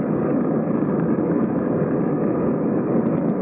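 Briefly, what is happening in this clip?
Steady engine and rolling noise heard inside the cabin of an Airbus A320 as it moves along the runway for take-off.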